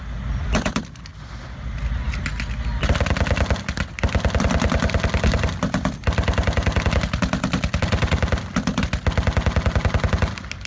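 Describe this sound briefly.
Machine guns firing blanks in long rapid bursts with brief pauses, over the low running of tracked armoured vehicle engines.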